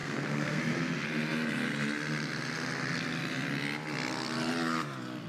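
Supermoto race motorcycle engines running on the circuit, their pitch rising and falling as the riders work the throttle. The sound grows louder about four seconds in, then drops off sharply near five seconds.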